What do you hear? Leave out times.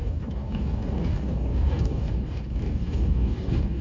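Car rolling along a cobblestone street, heard from inside the cabin: a steady low rumble of tyres on the stones with small rattles and ticks.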